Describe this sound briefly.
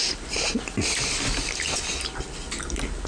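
Close-miked chewing of a mouthful of soft lasagna, wet and irregular, with occasional sharp clicks.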